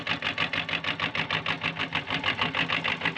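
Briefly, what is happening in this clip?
Belt-driven meat grinder running steadily with a fast, even clatter as it grinds falsa berries through the cutting plate.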